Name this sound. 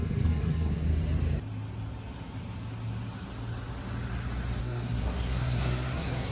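engine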